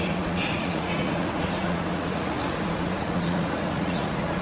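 Background ambience: a steady hiss and low hum, with several short, high bird chirps that dip at the end, repeating at irregular intervals.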